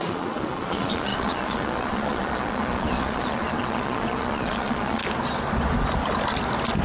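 Rice seedlings being pushed by hand into waterlogged paddy mud: wet squelching and sloshing of mud and water, growing louder and more frequent near the end.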